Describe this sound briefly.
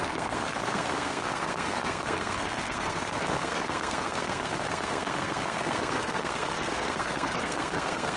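Steady rain falling, an even hiss with no change in strength.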